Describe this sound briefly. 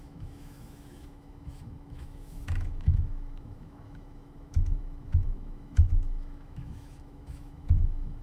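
Computer mouse being clicked and dragged on a desk: faint clicks and a scattering of soft low thumps, over a steady low electrical hum.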